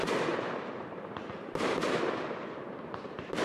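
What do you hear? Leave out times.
Aerial fireworks display.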